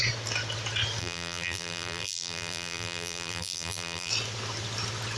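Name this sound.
footsteps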